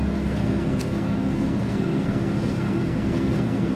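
A vehicle's engine running with a steady low drone and rumble, with a single short tick about a second in.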